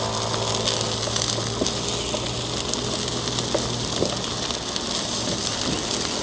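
Chicken curry and rice sizzling steadily on a hot flat-top griddle, with a few light taps of a metal spatula.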